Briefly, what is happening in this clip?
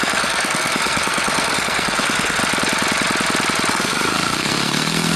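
OS FS-48 Surpass single-cylinder four-stroke glow engine turning a 12x6 propeller.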